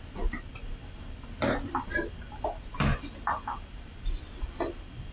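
Sparse light clicks and taps of cardboard game-token sheets being handled and set down, the two sharpest about one and a half and two and a half seconds in, over near silence.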